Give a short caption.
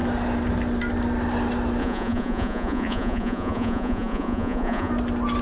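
Puppies eating soft food from a steel bowl: faint lapping and chewing over a steady low hum.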